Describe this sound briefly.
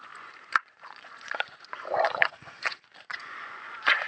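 Wet mud and water splashing and sloshing in irregular bursts as hands dig and scoop in a water-filled hollow of a rotting log to pull out a mud crab.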